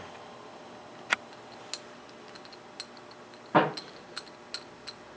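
Light, scattered clicks and taps of small metal and glass parts being handled on a homemade bubble level, with one duller knock about three and a half seconds in and a run of small ticks near the end.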